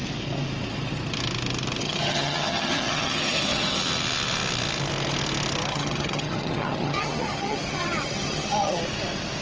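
Small quad (ATV) engine running as it rides across sand. The sound swells louder from about one and a half seconds in, like the quad passing close, then eases off.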